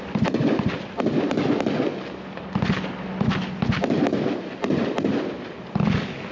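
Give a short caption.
A 20-shot 500-gram consumer firework cake (Winda Fireworks 'Carolina Reaper') firing shot after shot.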